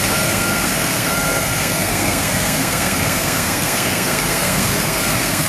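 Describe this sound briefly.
Sawdust briquette press machines on a production line running steadily: a dense, even machine noise with a faint high steady whine.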